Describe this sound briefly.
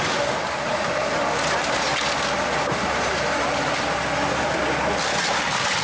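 Kobelco hydraulic excavator demolishing a wood-frame house: timber, roofing and walls splintering and crashing down over the machine's running engine.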